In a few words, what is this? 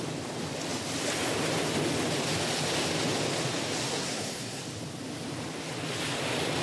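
ocean waves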